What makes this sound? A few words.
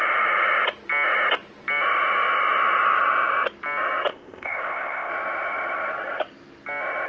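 packet radio data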